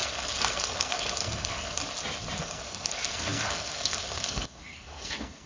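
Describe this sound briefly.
Small moringa-leaf and lentil-paste fritters (sojna patar bora) frying in hot oil in a kadai.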